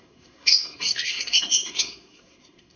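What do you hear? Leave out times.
A flock of lovebirds giving short, high-pitched chattering calls.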